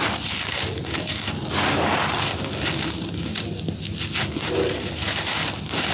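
Dry, grainy charcoal cake being crumbled by hand onto a powder-covered floor: a continuous gritty rustle of breaking pieces and falling grains, scattered with many small sharp clicks.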